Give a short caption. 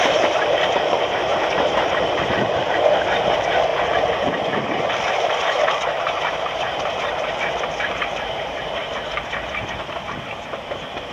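Narrow-gauge steam locomotive hauling passenger coaches past, with steam and wheels on the rails.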